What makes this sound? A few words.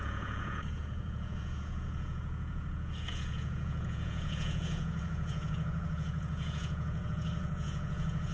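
boat engine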